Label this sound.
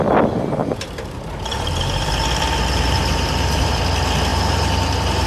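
wheel loader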